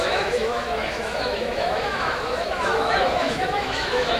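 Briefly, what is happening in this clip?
Crowd chatter: many people talking at once in a large room, no single voice standing out.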